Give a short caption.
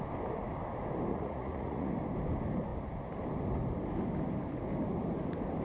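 Loud, steady rush of whitewater rapids around a kayak, a dense unbroken water noise, heaviest in the low end.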